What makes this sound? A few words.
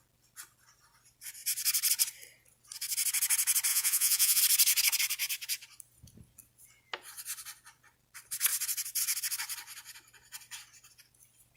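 marker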